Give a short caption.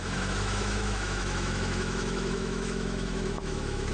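A car's tyre rolling over and crushing objects in a string of short clips, with cracking and crunching over the running engine.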